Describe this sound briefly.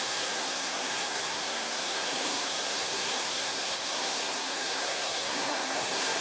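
Dense crowd of metro commuters walking along a station platform: a steady wash of shuffling footsteps and low murmur.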